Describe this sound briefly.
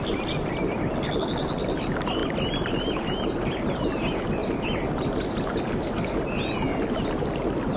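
Several birds calling and chirping, with short warbling and whistled notes most frequent in the first part, over a steady low rushing background.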